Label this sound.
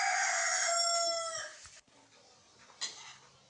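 rooster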